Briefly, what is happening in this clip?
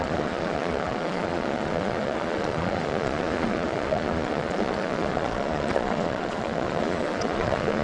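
Shallow, clear river flowing over a stony bed: a steady rush of running water.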